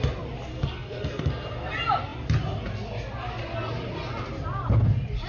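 Several thuds of an indoor soccer ball being kicked and striking the arena's boards, the loudest about four and a half seconds in, over children's shouts and spectators' voices in a large hall.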